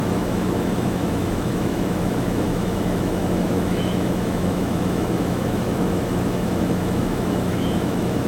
Norma Triangle, West Hollywood, Kalifornien, USA - Home Sound
829, North San Vicente Boulevard, Backyard of the Apartement Compound, early afternoon. Distant City sounds, birds and A/C sound. Zoom Recorder H2n